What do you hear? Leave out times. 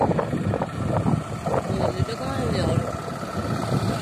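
An auto-rickshaw's small engine running, mixed with people's voices.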